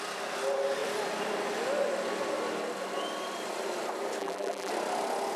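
Steady roadside city traffic noise.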